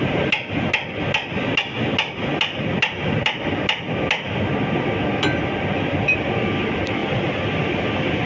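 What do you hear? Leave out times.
Hammer blows on metal at the housing of a roto packer's jammed impeller, struck to work it loose.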